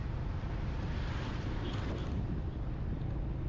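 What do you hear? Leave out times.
Steady low rumble of wind buffeting the microphone, mixed with the running noise of the moving vehicle it rides on.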